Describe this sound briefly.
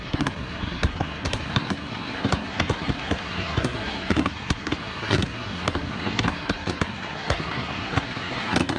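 Fireworks display: a continuous run of bangs in quick succession over a steady crackle, without a pause.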